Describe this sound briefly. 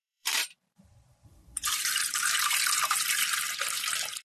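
70% alcohol poured from a bottle into a stainless steel kidney dish holding metal tools.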